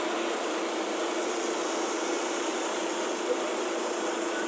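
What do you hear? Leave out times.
Wood-Mizer LT10 bandsaw sawmill running steadily as its blade cuts lengthwise through a log and the saw head is pushed along by hand.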